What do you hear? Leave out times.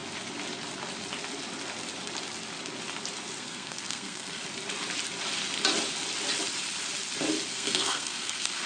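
Chopped spring onions and greens sizzling in hot oil in a metal wok, a steady hiss.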